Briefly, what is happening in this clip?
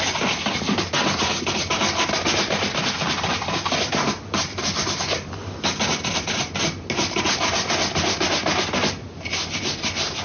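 Horsehair shoe brush swept rapidly back and forth over leather shoes.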